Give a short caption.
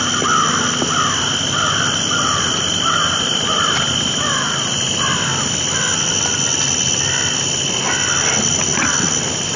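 Birds calling in repeated runs of short harsh notes, likely crows cawing, over a steady high-pitched drone of insects.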